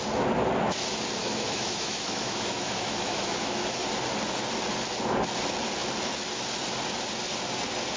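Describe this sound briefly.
Steady rushing air in a paint spray booth, from the spray gun and booth ventilation.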